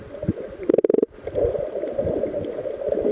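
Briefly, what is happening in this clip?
Muffled gurgling and rumbling of moving water, heard through a camera held underwater, with a few louder surges.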